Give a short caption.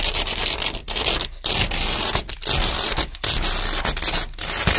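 Velcro strips being ripped apart by hand, one strip after another: a continuous tearing rip broken by short pauses between pulls.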